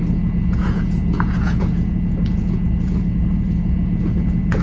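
Close-up chewing and wet mouth smacks while eating a soft steak-and-rice burrito bowl, with scattered small clicks and scrapes of a plastic utensil scooping in a paper bowl. A steady low hum runs underneath.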